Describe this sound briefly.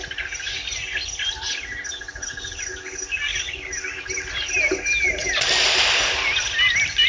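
Many wild birds chirping and calling over one another.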